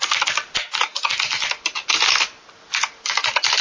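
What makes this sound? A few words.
keyboard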